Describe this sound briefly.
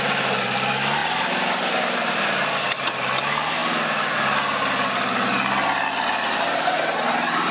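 Engine of a four-wheel-drive pickup truck revving up and falling back again and again as it crawls through deep mud, over a steady noisy churn.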